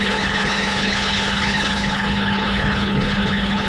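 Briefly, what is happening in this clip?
Rollback tow truck's engine and hydraulic winch running as the winch cable pulls a damaged car up the flatbed.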